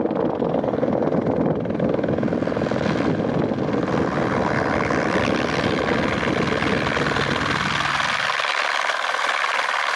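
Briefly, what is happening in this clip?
Airbus H125 helicopter, a single-turbine AS350 type, flying by with its steady rotor and turbine noise.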